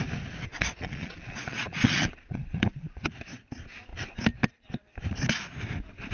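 Clothing rubbing and brushing against a chest-mounted GoPro as the child moves, irregular rustles and scrapes broken by many sharp knocks and bumps on the camera housing.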